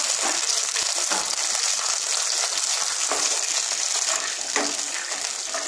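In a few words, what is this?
sizzling oil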